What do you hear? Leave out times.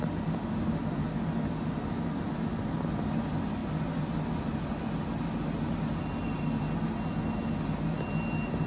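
Steady hum inside a streetcar standing at a stop: its onboard equipment and ventilation running with a low drone.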